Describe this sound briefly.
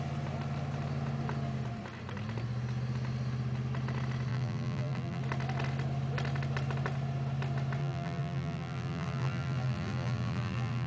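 Vehicle winch pulling a Jeep Grand Cherokee through deep mud, its motor running with a steady drone.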